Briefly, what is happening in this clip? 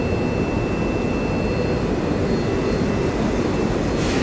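Train in motion.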